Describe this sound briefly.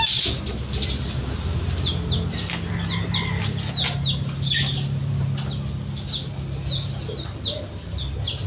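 Roosters crowing.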